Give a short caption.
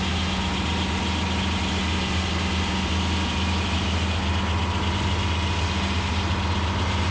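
A GM Detroit Diesel 4-71, a supercharged four-cylinder two-stroke diesel, running at a steady speed while it drives a Frick sawmill's circular saw, a constant low drone with no break.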